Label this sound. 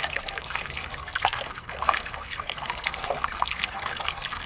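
toy motor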